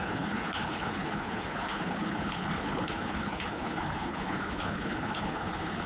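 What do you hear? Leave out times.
Eating sounds: fingers squishing rice on a metal plate.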